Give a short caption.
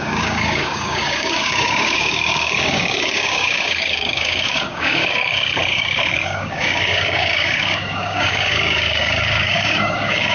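Tractor three-cylinder diesel engines working hard under load as a Massey Ferguson 7250 DI tows a Swaraj 744 and its rotavator, bogged in wet mud. The engine sound comes in repeated surges.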